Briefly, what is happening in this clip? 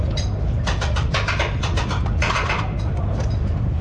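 Workshop noise.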